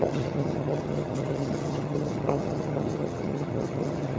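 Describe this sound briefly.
Dry-erase marker writing on a whiteboard: faint squeaks and scratches of the tip as letters are drawn, over a steady background hiss.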